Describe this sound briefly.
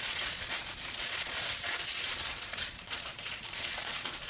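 Plastic bags crinkling and rustling as small bags of diamond painting drills are handled and slipped back into a larger plastic bag.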